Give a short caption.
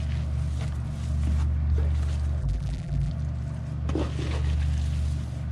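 A steady low hum throughout.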